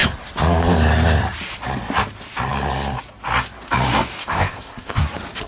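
Dog growling while tugging hard on a jute bite pillow, in several low bouts of a second or so each with short breaks between.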